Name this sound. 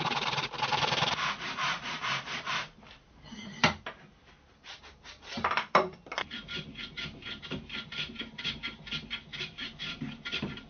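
hand saw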